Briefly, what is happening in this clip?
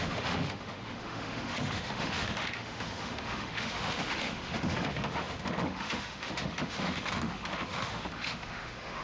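An American bulldog playing rough with rubber balls in a plastic kiddie pool.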